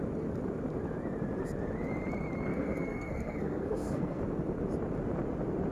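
Wind rushing over the microphone while riding a scooter, with the scooter's engine running underneath. A thin, high, wavering whistle holds for about two seconds midway.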